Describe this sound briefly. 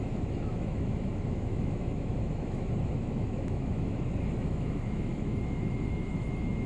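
Steady rushing cabin noise of a Boeing 777-300ER airliner in flight, airflow and engines heard from inside the cabin.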